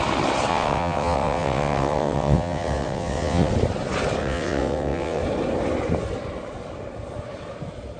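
Helicopter flying away after take-off, loud at first and fading from about six seconds in as it draws off into the distance.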